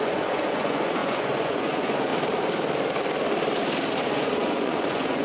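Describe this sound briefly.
Helicopter flying close by, its engine and rotors making a loud, steady drone that does not break or fade.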